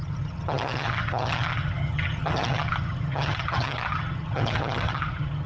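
Supermarine Spitfire Mk IIa's Rolls-Royce Merlin V12 running at low taxi power: a steady low drone broken by about five bursts of crackling and popping.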